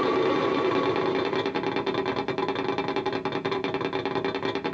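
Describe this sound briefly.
Class 66 diesel engine sound from a DCC sound decoder (Jamie Goodman's sound file) played through a small EM2 speaker in a Hattons model locomotive.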